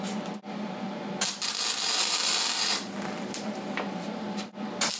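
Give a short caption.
Arc welder laying short tack welds on steel.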